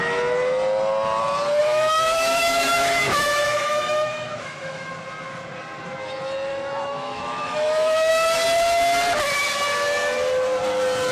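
Ferrari Formula 1 car's engine at high revs, a high shrieking note that climbs in pitch and drops sharply at gear changes about three and a half and nine and a half seconds in. It then falls away with another drop near the end as the car slows.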